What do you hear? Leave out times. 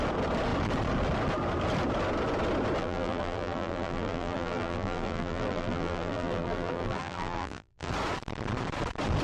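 Loud, steady engine and road noise of a moving car, heard from a dashcam inside the cabin.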